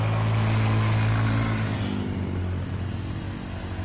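ATV engine running steadily, its pitch holding level, with a broad hiss over it that fades about two seconds in.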